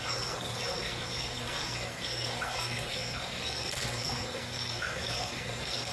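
Steady background noise of a reptile shop: a trickling, water-like hiss over a low hum, with a short high-pitched chirp repeating about twice a second.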